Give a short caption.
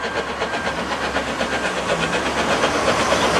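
Isle of Man Railway Beyer Peacock 2-4-0T narrow-gauge steam tank locomotive working a train toward the listener.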